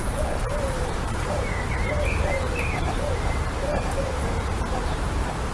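Garden bird cooing in a low, repeated call, about two notes a second, with a brief higher chirping from another bird about two seconds in and a few faint clicks.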